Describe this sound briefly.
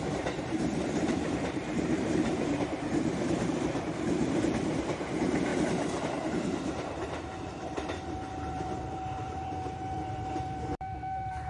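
KRL commuter electric train passing close by.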